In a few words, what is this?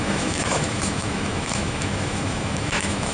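hand handling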